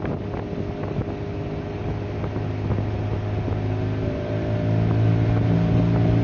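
Motorboat engine running steadily, a low drone that grows louder and shifts a little in pitch about three and a half to four and a half seconds in, with wind on the microphone.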